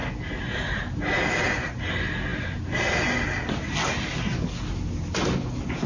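A person breathing hard in short puffs during a dumbbell exercise, then two sharp clunks about half a second apart near the end as the dumbbells are set down.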